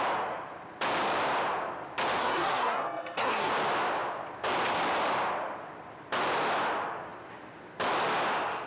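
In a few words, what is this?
pistol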